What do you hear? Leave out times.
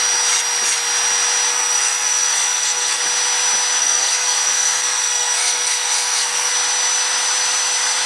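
Small angle grinder with a thin cutting disc running with a steady whine as it cuts through flattened PVC plastic.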